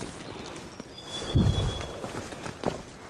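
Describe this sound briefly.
Footsteps and rustling as someone pushes through jungle undergrowth over leaf litter and branches.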